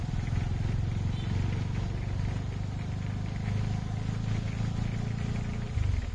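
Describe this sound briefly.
Tuk tuk engine running as it carries passengers along a wet street, heard from inside the cab.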